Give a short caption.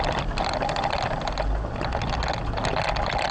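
Jeep Wrangler driving on a rough dirt trail.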